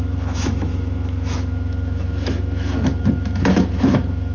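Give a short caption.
Steady low hum of the boat's running machinery.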